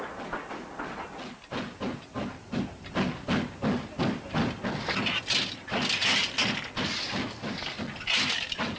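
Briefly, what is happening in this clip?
Steam locomotive hauling a freight train.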